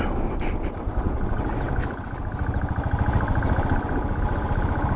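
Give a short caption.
Royal Enfield 350's single-cylinder engine running, a steady, fast low beat of firing pulses.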